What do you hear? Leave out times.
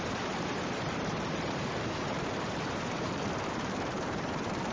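Steady rushing noise with a thin high-pitched whine above it, unchanging throughout.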